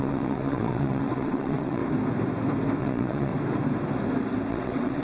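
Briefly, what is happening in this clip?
A boat's engine running steadily with a low hum, over a constant rushing noise of water and air.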